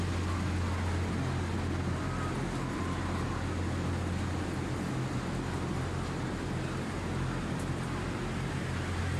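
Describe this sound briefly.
Large poultry-shed exhaust fans running: a loud, steady rush of moving air over a low, even motor hum.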